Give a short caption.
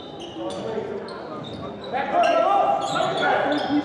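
A basketball bouncing on a hardwood gym floor during play, with indistinct players' voices calling out, echoing in a large gym.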